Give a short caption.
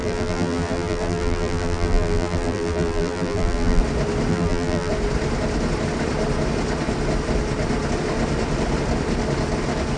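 Tour boat's motor running steadily with an even drone.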